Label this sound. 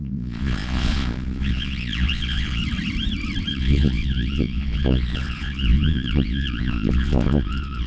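siren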